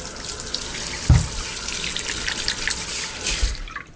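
Kitchen faucet running into the sink as something is rinsed under it, with one sharp knock about a second in; the water shuts off near the end.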